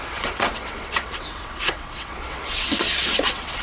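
Handling noise from fitting a plastic vacuum tube onto a Stihl handheld blower-vac: a few sharp plastic clicks and knocks, and a short scraping rustle about three seconds in.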